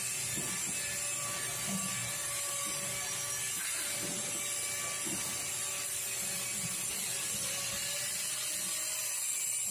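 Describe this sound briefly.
Steady metal-workshop machinery noise: a continuous hum and hiss from running machines, with a faint wavering tone and scattered light knocks of sheet-metal work.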